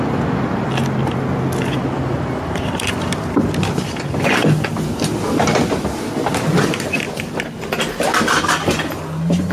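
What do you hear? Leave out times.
Footsteps and sharp clicks and knocks as someone steps up into a small Ford bus and moves about inside.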